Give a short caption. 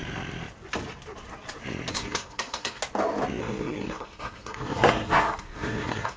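Dogs growling and barking in short bursts.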